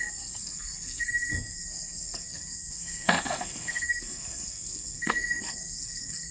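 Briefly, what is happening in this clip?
Night insects, crickets among them, keeping up a steady high-pitched drone.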